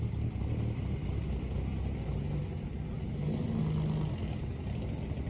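Vintage 1950s sports racing car engines running loud and rough at low speed as the cars roll past in a queue. One engine's note rises briefly about halfway through, as it is given a little throttle.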